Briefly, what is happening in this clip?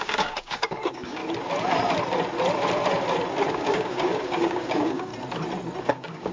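Domestic sewing machine sewing a straight-stitch seam at a slow, steady pace, its motor whine rising and falling in pitch with the speed.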